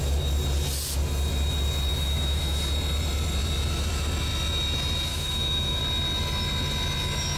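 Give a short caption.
Diesel-hauled train running with a steady low, pulsing rumble and a few sharp clicks.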